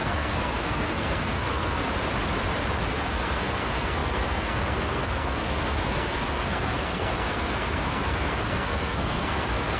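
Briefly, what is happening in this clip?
Steady rush of a shallow, rocky river flowing over riffles and stones.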